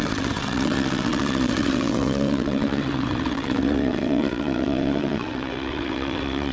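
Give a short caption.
KTM 300 two-stroke dirt bike engine running under way, its revs rising and falling again and again as the throttle is worked through the trail.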